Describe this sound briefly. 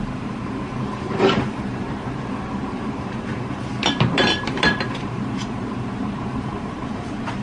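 Metal spoons and cookware clinking.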